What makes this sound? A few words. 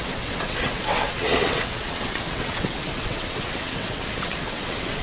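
sizzling food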